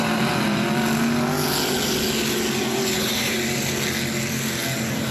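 Vintage dirt-track race cars' engines running together at low speed as the pack circles, a steady drone that wavers slightly in pitch. A rushing hiss swells about one and a half seconds in.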